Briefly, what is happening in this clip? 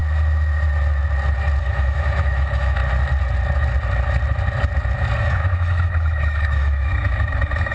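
Side-by-side UTV engine running under way on a dirt trail, heard from inside the open cab. It is a steady low drone that rises and falls a little as the throttle changes.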